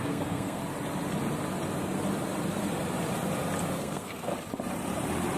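JCB backhoe loader's diesel engine running steadily while it works fill into a pothole, with a sharp knock about four and a half seconds in.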